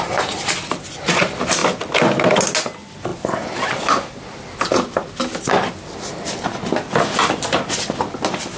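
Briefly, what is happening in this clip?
Handling noises of a scooter's rear brake cable being pushed and worked through the frame: irregular clicks, taps and knocks, with several longer rubbing scrapes as the cable drags against metal and plastic.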